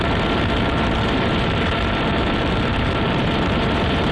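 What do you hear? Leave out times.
RC plane's motor and propeller running in flight, heard from a camera mounted on the plane: a steady whine over loud rushing air noise.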